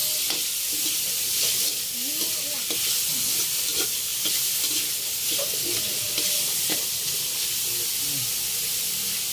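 Diced pork sizzling in hot oil in a metal wok, a steady frying hiss, with a metal spoon scraping and stirring the pieces during the first part.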